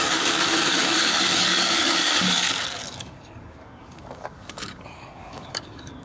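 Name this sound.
cordless ratchet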